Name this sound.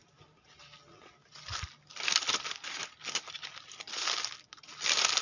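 rustling vegetation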